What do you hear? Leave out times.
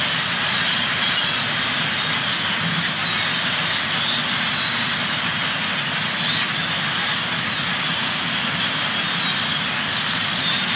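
A huge flock of small dark birds, calling all at once in a steady, dense din of countless overlapping chirps, mixed with the rush of many wings.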